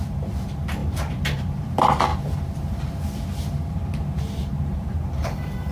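Low steady room hum with a few light clicks and one sharp knock about one and a half seconds in.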